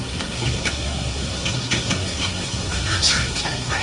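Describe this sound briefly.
Pacific parrotlet chattering to itself.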